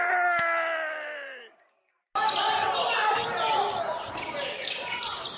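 A horn sounds one long blast that slowly falls in pitch and fades out about one and a half seconds in. After a brief dropout there is a jumble of crowd voices and shouting in the gym, and the same falling horn blast starts again at the very end.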